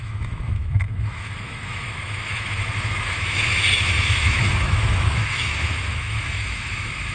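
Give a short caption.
Airflow rushing over a head-mounted camera as a skydiver descends under an open parachute canopy.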